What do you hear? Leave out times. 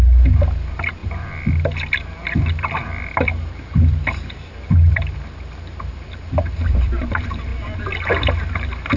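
Water slapping and sloshing against the side of a fishing boat, with irregular low thumps and scattered knocks and splashes while a large bighead carp is worked into a landing net alongside.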